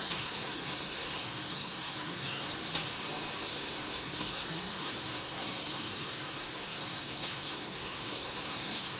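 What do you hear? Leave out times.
World Dryer push-button hand dryer running its timed cycle.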